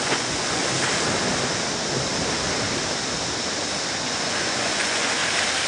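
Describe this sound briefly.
Rushing river water as a Suzuki Jimny 4x4 wades through a creek crossing. After a sudden cut, the Jimny splashes through a muddy puddle while insects buzz in a steady high drone.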